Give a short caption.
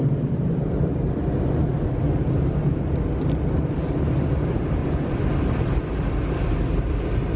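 Automatic car wash blower dryers running loud and steady with a low hum, heard from inside the car.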